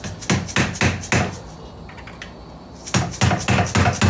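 Mallet blows on a pry tool wedged under the top cover of a T5 manual transmission, knocking the Permatex-sealed cover loose. Four sharp knocks about half a second in, then a faster run of about nine knocks over the last two seconds.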